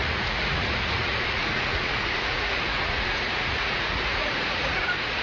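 Steady rain falling, an even hiss with no breaks or distinct drops.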